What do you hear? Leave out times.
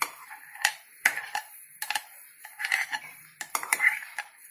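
Steel spoon scraping thick chocolate cake batter out of a steel bowl and knocking against the steel bowls: a string of metal clinks and scrapes.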